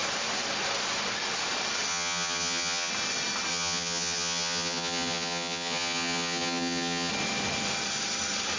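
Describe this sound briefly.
Can densifier (can baler) for used beverage cans running: a loud, steady machine noise with a few constant whining tones held throughout.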